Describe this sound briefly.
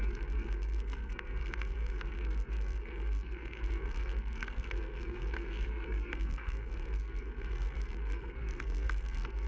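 Wind buffeting the microphone of a handlebar-mounted camera on a moving road bike, over the steady hum of the tyres on asphalt. The noise is loud and even, with no break.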